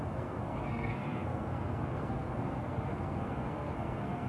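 Steady low rumble of road traffic from a nearby main road across a harbour, with a single short seabird call about half a second in.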